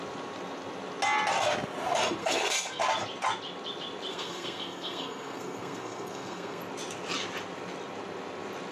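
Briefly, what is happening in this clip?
A stainless steel lid clanks down onto a pan of spinach.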